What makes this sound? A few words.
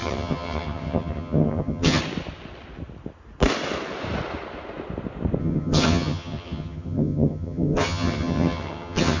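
fireworks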